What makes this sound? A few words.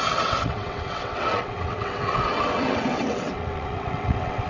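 wood lathe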